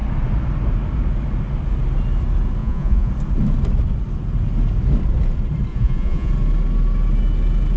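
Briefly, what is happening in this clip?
Car driving along a multi-lane city road: a steady low engine and tyre rumble, with faint higher sounds from the surrounding traffic now and then.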